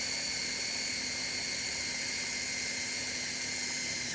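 Electric mini food chopper running steadily, its motor whining as the blades mince a meat mixture in the bowl. It stops abruptly near the end.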